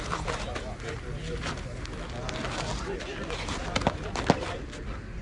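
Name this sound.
crowd chatter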